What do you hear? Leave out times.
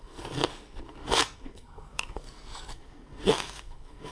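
Crunchy biting and chewing of frozen shaved ice.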